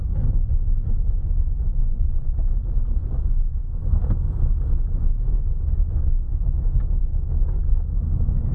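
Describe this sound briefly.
Car driving down a gravel road, heard from inside the cabin: a steady low rumble from the tyres on gravel and the car itself, with occasional short knocks.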